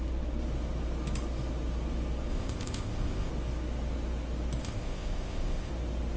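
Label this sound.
computer mouse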